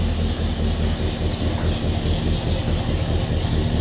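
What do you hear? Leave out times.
Chevy 350 V8 of a 1958 Chevy Viking truck running steadily at low speed while the truck rolls slowly out of the garage, a low exhaust note with an even firing pulse and no revving.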